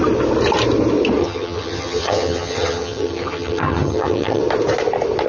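A vacuum-sealed plastic bag of steak being pushed down into a pot of water: plastic crinkling and water splashing, with a run of small clicks and taps from about three and a half seconds in. A steady hum from the sous vide immersion circulator runs underneath.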